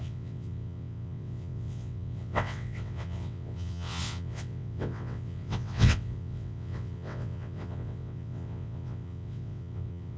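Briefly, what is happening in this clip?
Trading cards being handled and slid into plastic penny sleeves and top-loaders: soft plastic rustles and scattered sharp clicks and taps.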